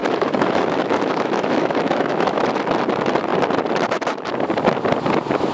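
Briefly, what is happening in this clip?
Wind buffeting an outdoor camera microphone.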